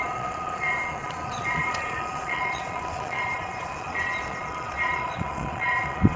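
A model railroad bell ringing steadily, a clear two-tone ding a little faster than once a second, over a faint steady hum. Near the end, the clatter of the model train's wheels on the track grows louder.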